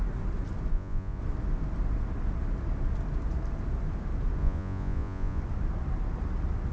tree crown poems, Piramida - lunar
partial lunar eclipse, full moon, whisperings and spoken words, traffic hum